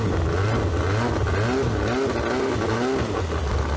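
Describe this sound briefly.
Toyota K-series four-cylinder petrol engine of a longtail racing boat running hard under way, loud and steady.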